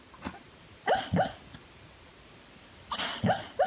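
Golden retriever asleep, giving short soft muffled woofs in its sleep: a pair about a second in and three more about two seconds later.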